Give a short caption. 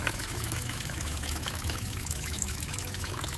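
Engine coolant trickling steadily out of a BMW N20's cooling system into a catch container, with a low rumble underneath.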